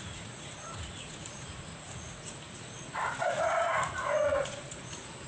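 A rooster crowing once, a single wavering call about a second and a half long, a little past halfway through.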